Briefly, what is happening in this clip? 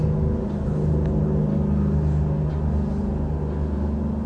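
Garbage truck's engine running, its pitch stepping up and down as it works.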